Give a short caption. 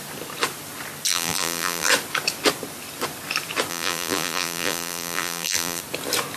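A person chewing crunchy food close to the microphone.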